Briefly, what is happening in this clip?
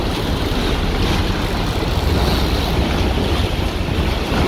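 Wind buffeting the microphone over the wash of the sea around a boat: a steady rushing noise with a low rumble.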